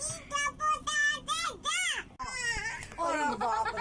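Young children's high-pitched voices in play: a run of short, arching shrieks and sung calls, with child talk near the end.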